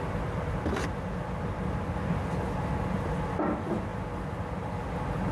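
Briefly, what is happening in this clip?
Toyota Land Cruiser 200's V6 engine idling steadily, heard from underneath the lifted car.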